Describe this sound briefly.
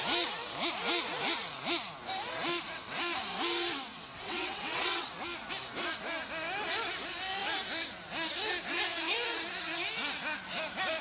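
Several small nitro engines of 1/8-scale radio-controlled off-road buggies, including a Kyosho MP9, revving up and down over and over as the cars lap the track, their high-pitched whines overlapping.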